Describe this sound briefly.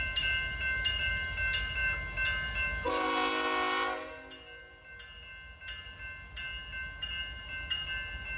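Railroad crossing bells ringing steadily as the crossing signals flash.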